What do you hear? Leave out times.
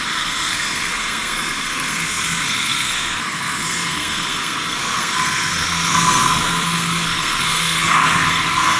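Four-engine turboprop drone of a C-130J Super Hercules, growing steadily louder as the aircraft comes closer on a display pass.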